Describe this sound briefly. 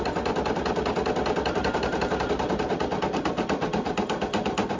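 Brother PE800 embroidery machine stitching lettering into a hooped t-shirt, the needle going up and down in a fast, steady rapid-fire rhythm.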